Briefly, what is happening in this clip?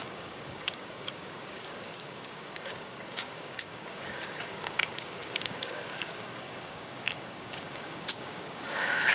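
Large cooked shrimp being eaten by hand: irregular sharp clicks and crackles of shell being cracked and pulled apart, with eating sounds.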